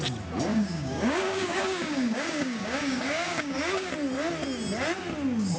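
A vehicle engine revved up and down over and over, its pitch rising and falling in quick, even swells nearly two a second.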